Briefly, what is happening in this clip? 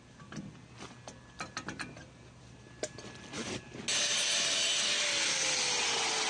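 A few sharp knocks and clicks from hands working the rear drum brake assembly.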